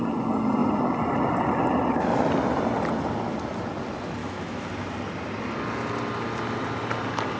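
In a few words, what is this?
siren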